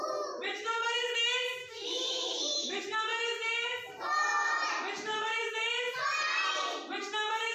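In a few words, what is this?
children singing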